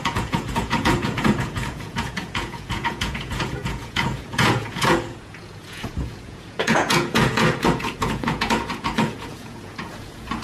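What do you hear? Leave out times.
Phillips screwdriver turning out motherboard screws in a steel PC chassis.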